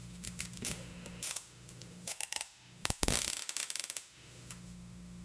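Clear adhesive tape being handled and pulled off its roll, scattered clicks with a run of crackling about halfway through, over a low steady hum.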